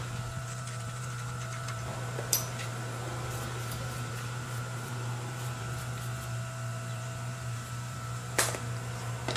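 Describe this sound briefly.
Steady electrical hum of the machine shop, with a few sharp metal clicks and knocks as the cast bearing hub and tooling are handled and set in the milling-machine vise.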